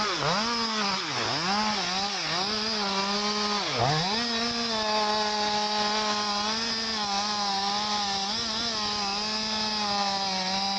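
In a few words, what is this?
chainsaw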